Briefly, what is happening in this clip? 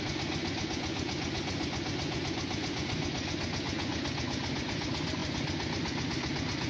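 Diesel engine running steadily, driving a clay brick-making machine as clay is fed into it.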